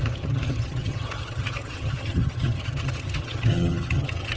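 A bicycle riding along a dirt path: low wind rumble on the microphone and tyre noise, with scattered faint clicks. About three and a half seconds in, the rider gives a brief sigh.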